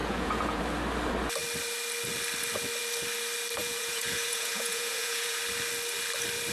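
Electric iron pushed back and forth over cloth, giving faint rubs and clicks, under a steady whine with hiss that starts abruptly about one and a half seconds in.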